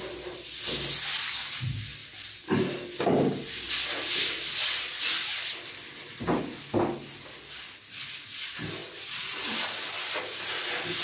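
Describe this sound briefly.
Sponge scrubbing the inside of an empty bathtub.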